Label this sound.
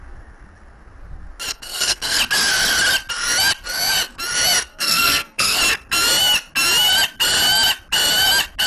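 peregrine falcon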